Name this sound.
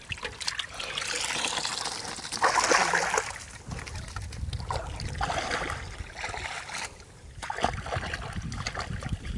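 water splashing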